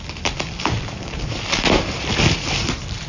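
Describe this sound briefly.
Parcel packaging crinkling and tearing as it is unwrapped by hand: scattered short rustles.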